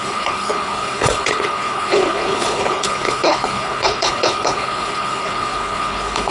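Scattered light clicks and knocks, with a quick run of about five between three and four and a half seconds in, over a faint steady thin tone.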